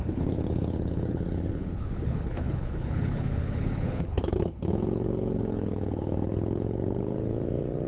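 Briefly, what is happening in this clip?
Indian Chief Vintage motorcycle's air-cooled V-twin engine heard from the rider's seat.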